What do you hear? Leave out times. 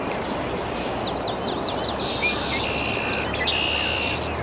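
A chorus of songbirds singing, many repeated trilled phrases overlapping one another.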